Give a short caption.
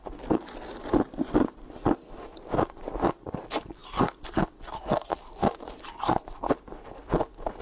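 Close-up crunching and chewing of frozen blue sweet ice chunks.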